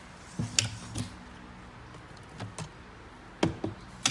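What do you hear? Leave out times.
Kitchen crockery and utensils being handled: sharp clinks and knocks of glass and dishes.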